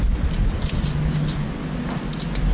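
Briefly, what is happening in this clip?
Small scattered clicks and ticks of metal tweezers and fingers working a thin metal lamp reflector and its rubber lamp boot.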